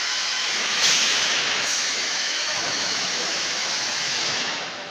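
A steady, loud hiss that jumps up slightly about a second in and dips briefly near the end.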